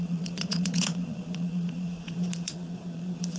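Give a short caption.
Sharp little clicks and scratchy crackles of a plastic hook extractor being worked against a block of styrofoam.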